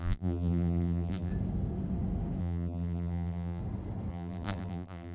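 Steady low machine hum that slowly fades, with one sharp click about four and a half seconds in.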